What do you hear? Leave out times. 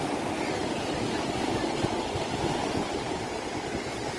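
Ocean surf breaking and washing up the sand in the shallows: a steady rushing wash of waves.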